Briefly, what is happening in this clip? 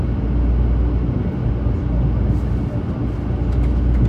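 Steady low rumble of a 500 series Shinkansen heard from inside the carriage, running at reduced speed.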